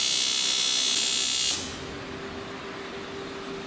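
Electric welding arc buzzing steadily on an aluminium engine cover, then cutting off suddenly about one and a half seconds in as the weld is finished. A quieter steady hum carries on after the arc stops.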